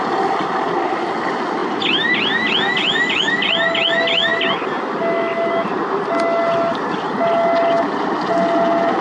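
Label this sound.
reversing alarm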